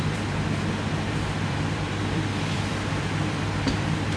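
Steady low hum of room background noise, with a faint click about three and a half seconds in.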